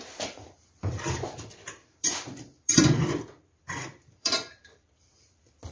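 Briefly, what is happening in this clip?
Spoon and enamel cookware clattering as steamed yeast buns are handled between pot and bowl: a series of separate sharp knocks and scrapes with short gaps between them.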